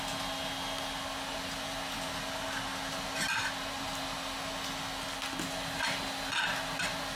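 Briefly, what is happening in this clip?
Small tools clicking and tapping against a smartphone's parts as it is taken apart.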